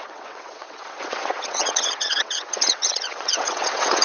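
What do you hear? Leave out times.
Leafy tree branches rustling and crackling as they are pruned with loppers and pulled away.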